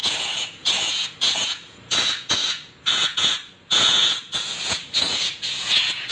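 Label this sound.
air tool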